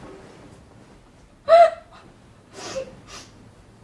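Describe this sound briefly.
A girl's stifled sobbing: a few short catching sobs and whimpers with quiet breaths between them.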